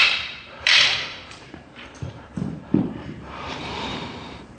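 Two sharp smacks of contact about a second apart as two martial-arts partners engage in a stick disarm drill, followed by a few soft thuds and shuffling of feet and bodies on the mat.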